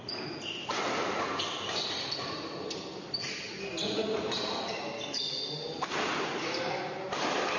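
Badminton doubles rally in a large hall: racket strikes on the shuttlecock and shoes squeaking on the court, several times, over a steady murmur of spectators' voices.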